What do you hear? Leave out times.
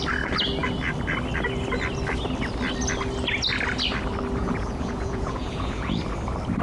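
Ducks and other water birds calling: a busy mix of quacks, squawks and short high chirps all through, over a faint steady hum.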